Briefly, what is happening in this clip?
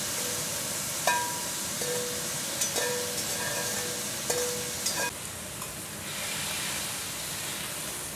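Asparagus and other vegetables sizzling as they are stir-fried in a stainless steel wok.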